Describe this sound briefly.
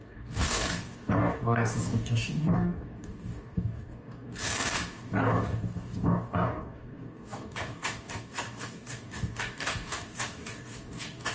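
Tarot cards being shuffled and handled.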